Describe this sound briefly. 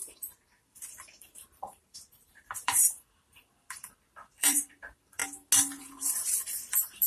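A steel spoon stirring thin gram-flour batter in a small steel bowl.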